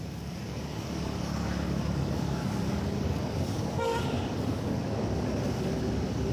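A motor vehicle running nearby, its noise growing louder, with a single short horn toot about halfway through.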